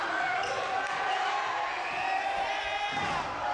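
A basketball being dribbled on a hardwood gym floor during a game, with short sharp bounces over the voices of spectators and players in the gym.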